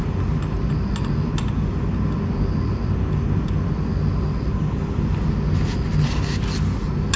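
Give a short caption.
Scattered sharp clicks and taps of a motorcycle oil dipstick being pulled out, wiped with a paper shop towel and pushed back in for a cold oil-level check, over a steady low hum.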